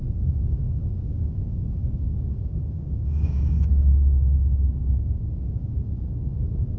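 A low, steady rumble that swells about three seconds in. A brief, higher-pitched call sounds at the same moment.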